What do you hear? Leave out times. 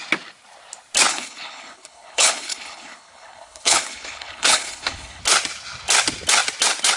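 Rifle shots fired one at a time, about a dozen sharp cracks each with a short echo.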